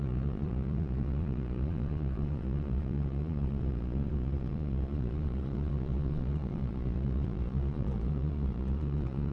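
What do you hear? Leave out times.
Steady cabin noise inside an Airbus A330-300 on approach, heard from a window seat beside the underwing engine: an even, low rumble of engine and rushing airflow.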